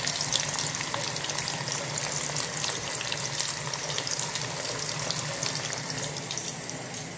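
Cassava sticks frying in hot oil in a pot, a steady dense sizzle of fine crackles and pops. It grows fainter near the end.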